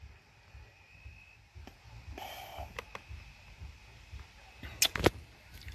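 Low background noise with a few faint clicks around the middle, then two or three sharp clicks or taps in quick succession about four and a half seconds in.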